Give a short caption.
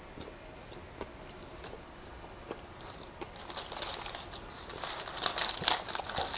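Crunchy French fries being bitten and chewed close to the microphone.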